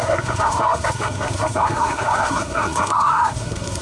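A voice talking fast and continuously, over a steady low rumble of motorcycle engines.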